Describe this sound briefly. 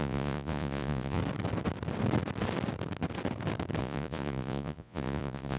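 Close-miked hand-eating sounds: fingers squishing rice and chicken gizzard curry on a steel plate, with chewing, a dense, near-continuous crackle full of small clicks.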